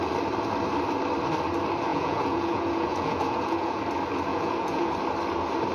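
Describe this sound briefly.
Electric mixer-grinder blending dates and milk in a small jar.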